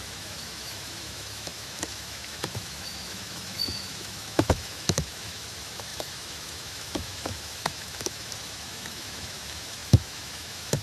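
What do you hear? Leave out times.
Steady rain falling in an even hiss.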